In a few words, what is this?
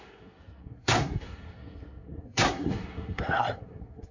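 rifle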